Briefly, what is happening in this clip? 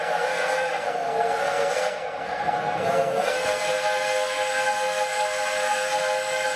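Steam whistles of geared logging locomotives (Shays and a Climax) blowing long, continuous blasts that sound several notes at once. The pitch shifts and steps several times as whistles start, stop and overlap.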